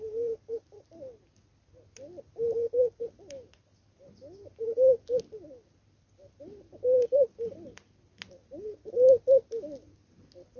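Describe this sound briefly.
A dove cooing.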